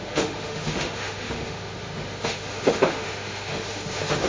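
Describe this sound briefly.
A cardboard shipping box being handled and its flaps opened.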